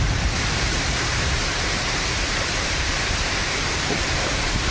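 Heavy rain pouring steadily during a thunderstorm, with a low rumble underneath.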